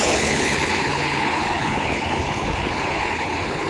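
Steady low engine hum under a continuous wash of wind and open-air noise.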